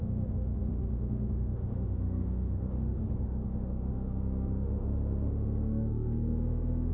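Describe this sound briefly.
BMW R1200GS LC Adventure's boxer-twin engine running as the motorcycle is ridden.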